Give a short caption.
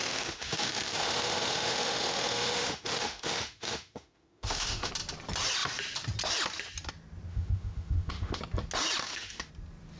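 Cordless drill driving long screws through pine ceiling boards. Scattered knocks and taps of the boards being handled come first.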